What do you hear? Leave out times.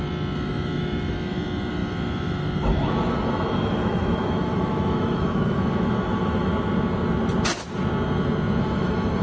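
ALP-45DP dual-mode locomotive idling, its diesel and electric cooling fans making a steady hum with several whining tones.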